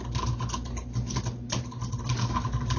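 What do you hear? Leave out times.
Steady typing on a computer keyboard.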